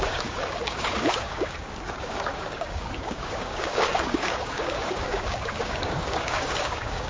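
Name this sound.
aquarium water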